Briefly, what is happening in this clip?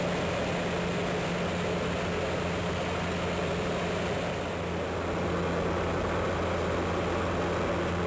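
The turboprop engine and propeller of a de Havilland Canada DHC-2 Turbo Beaver running steadily in flight: a loud, even drone with a low hum under a hiss.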